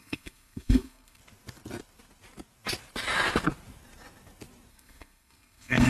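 Box cutter slicing through the packing tape of a cardboard shipping box: small clicks, then a scraping cut lasting just under a second about halfway. Near the end comes a louder thump and rustle as the box is moved on the table.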